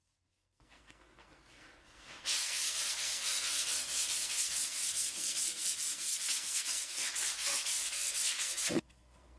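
Bristle paintbrush scrubbing oil finish onto a painted drawer in rapid back-and-forth strokes, several a second, ending with a sharp knock.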